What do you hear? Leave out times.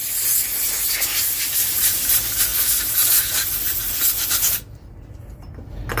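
Compressed air from a blow gun hissing through Arctic Cat quad carburetor parts to blow the cleaning water out of them. It comes in two long blasts with a short break between.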